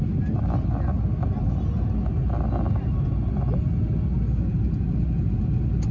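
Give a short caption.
Jet airliner cabin noise heard from a window seat over the wing: a loud, steady low rumble of engines and rushing air during the descent. Faint voices are heard now and then under it.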